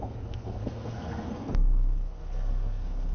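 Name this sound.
boat engine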